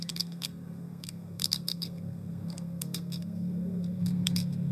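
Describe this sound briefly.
A small hooked scorp scraping and paring the broken end-grain face of a wooden Stanley No. 2 plane tote: many short, faint scratchy strokes as the joint surface is hollowed out.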